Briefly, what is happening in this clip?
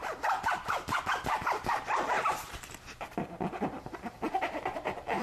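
Fingernails scratching a small zippered fabric case in quick, dense strokes.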